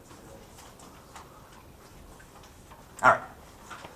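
A quiet room with faint scattered clicks, then one short vocal sound a little over three seconds in, falling in pitch.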